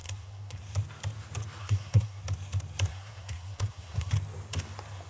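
Computer keyboard keys tapped in short irregular runs, faint, over a low steady hum.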